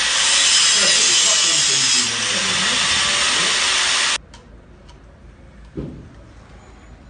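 Handheld angle grinder grinding metal, its whine dipping and recovering as it bites, then cutting off suddenly about four and a half seconds in; it is shaping a replacement clutch lever for the motorcycle. A single light knock follows.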